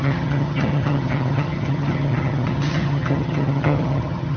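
Large steel nut being turned by hand onto the threaded end of a two-post lift's hydraulic cylinder ram, with irregular small metallic clicks and ticks. A steady low hum runs underneath.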